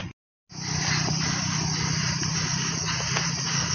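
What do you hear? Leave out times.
Outdoor ambience on a rural road: a steady high-pitched insect drone with the faint steps of someone walking.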